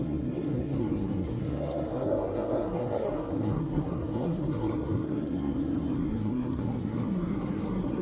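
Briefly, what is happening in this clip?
2018 Aprilia RSV4's V4 engine running hard through a track lap, its pitch climbing and dropping in steps with the gear changes, over steady wind rush at speed.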